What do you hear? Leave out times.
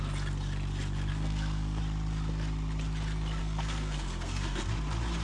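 An engine or motor running steadily at a low pitch.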